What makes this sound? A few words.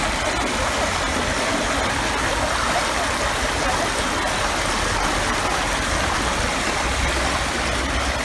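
stream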